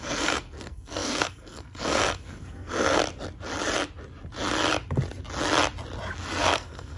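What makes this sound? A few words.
chewing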